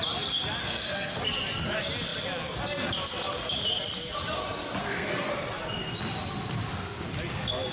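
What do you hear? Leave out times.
Live basketball play in a large echoing gym: a basketball bouncing on the hardwood court, many short high-pitched sneaker squeaks, and indistinct shouts from players and onlookers.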